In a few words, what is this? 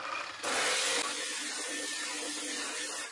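angle grinder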